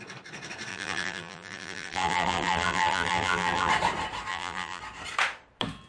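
Hacksaw cutting through a steel threaded pushrod held in a bench vise, shortening a universal motorcycle rear brake master cylinder's pushrod. The rapid back-and-forth rasping strokes start lightly and grow louder, then stop about five seconds in. A few sharp clicks and a brief metallic ring follow.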